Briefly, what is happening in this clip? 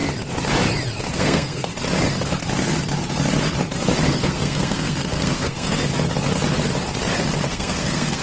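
A drag car's engine running through open, unsilenced exhaust headers, loud and crackling throughout.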